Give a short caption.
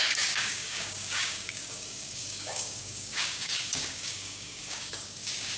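Raw crab being pried apart and cleaned by hand: wet crackling with several sharp clicks and cracks of shell, over a steady hiss and low hum.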